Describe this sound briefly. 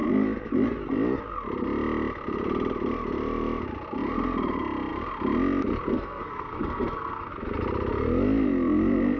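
Beta enduro dirt bike's engine revving hard and easing off over and over, with the throttle blipped on and off as it climbs a rocky trail. Short knocks and clatter come from the bike hitting the rough ground.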